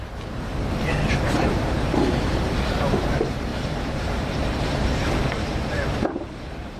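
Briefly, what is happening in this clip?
Indistinct background voices over a steady low rumble, with a few sharp knocks.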